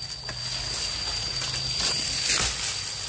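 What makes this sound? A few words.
knocking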